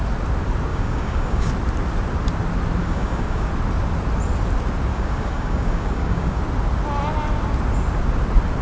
George Washington Hwy, Clayville, RI, USA - Singing tree in a windstorm
A singing tree in heavy wind. You can also hear Rhoda the puppy sniffling around, a small bell or fence from a nearby house in this otherwise very quiet nature area. It was moments before a heavy rainstorm passed through the area, very windy and you can hear some small raindrops before the deluge. Recorded with Olympus LS-10 and LOM mikroUši
Rhode Island, United States